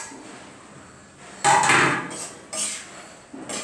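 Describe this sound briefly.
Steel kitchenware clattering.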